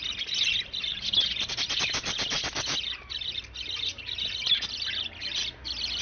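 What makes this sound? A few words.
budgerigar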